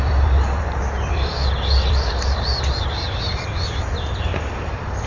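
Songbirds singing outdoors: a run of quick warbling chirps starting about one and a half seconds in and lasting a couple of seconds, with short high notes repeating about once a second, over a steady low rumble.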